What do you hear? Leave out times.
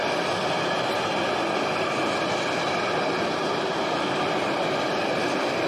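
Intermodal freight train hauled by a Class 185 Bombardier Traxx electric locomotive passing close by.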